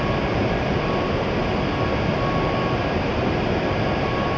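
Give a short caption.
Steady hum and rush of a stationary E7-series Shinkansen's ventilation and auxiliary equipment.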